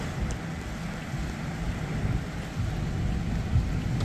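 Heavy rain falling on a car's roof and windows, heard from inside the cabin as a steady rushing noise that is heaviest in the low end, with a single knock near the end.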